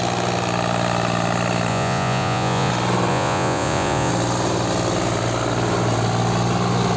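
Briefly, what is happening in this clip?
Diesel farm tractor engine pulling a trolley loaded with earth through mud.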